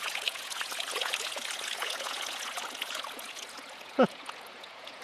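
Water trickling and splashing out of a homemade two-liter pop-bottle minnow trap as it is tipped to drain over a creek, tapering off in the second half. A brief, sharp squeak slides downward in pitch about four seconds in.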